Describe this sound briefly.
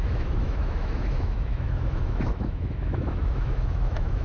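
Toyota FJ Cruiser driving on a deep-sand road: a steady low rumble with wind buffeting the microphone and frequent short knocks and rattles.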